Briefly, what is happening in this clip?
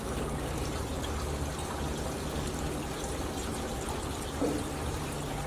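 Steady rushing noise like trickling or running water.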